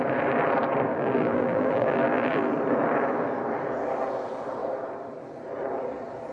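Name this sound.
jet engine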